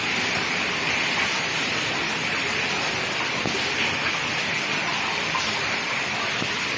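A steady rush of running water, with two faint knocks about three and a half and six and a half seconds in.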